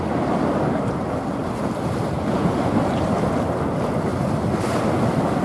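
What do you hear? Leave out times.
Wind buffeting the microphone over the steady wash of choppy sea, a rushing noise with no engine note standing out.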